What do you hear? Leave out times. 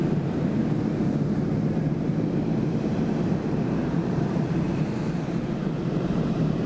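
Claas Xerion tractor's diesel engine running steadily under load as it drives across a silage clamp, pushing and compacting the crop. A faint high whine drifts up and down in pitch above the engine.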